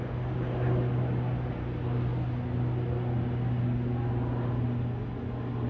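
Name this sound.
engine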